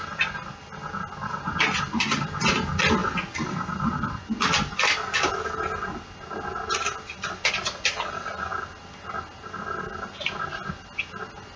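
A deck of playing cards being shuffled by hand: irregular soft clicks and rustles of the cards slapping and sliding together.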